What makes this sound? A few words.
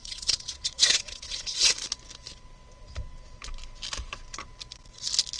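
card pack wrapper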